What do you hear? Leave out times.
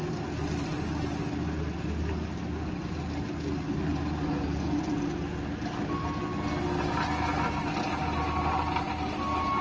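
Engine of a skid-steer loader fitted with a rotary broom attachment, running steadily as it works.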